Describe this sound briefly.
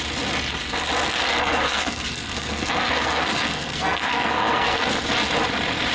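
Oxy-fuel welding torch flame hissing on steel plate while a root pass is run.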